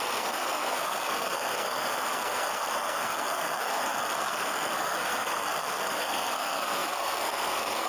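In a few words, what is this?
river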